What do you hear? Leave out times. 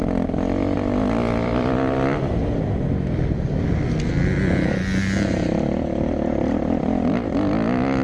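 Motocross bike's engine heard close up from onboard, revving up and dropping back again and again as the rider accelerates through the gears and backs off.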